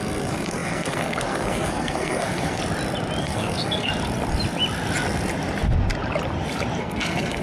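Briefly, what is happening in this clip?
Steady rush of flowing creek water.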